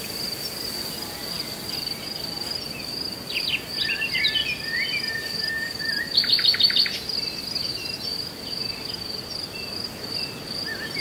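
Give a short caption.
Insects, crickets by the sound, keep up an unbroken high-pitched trill. Birds chirp here and there over it.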